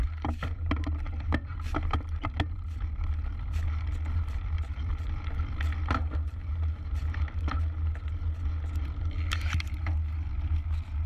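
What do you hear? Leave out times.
Mountain bike ridden fast over a loose, stony dirt track, heard through a chest-mounted action camera: a steady low wind rumble on the microphone, tyre noise on gravel, and frequent sharp knocks and rattles from the bike over stones.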